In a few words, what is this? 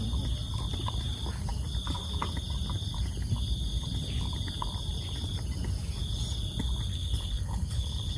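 insect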